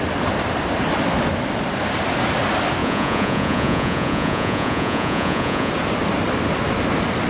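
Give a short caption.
Sea surf breaking and churning against a rocky shore.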